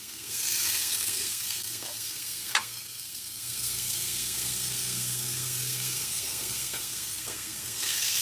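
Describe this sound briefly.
Shredded boiled chicken frying with sautéed garlic and onion in an aluminium wok, sizzling steadily as a metal spoon stirs it. The spoon gives a few sharp clinks and scrapes against the pan.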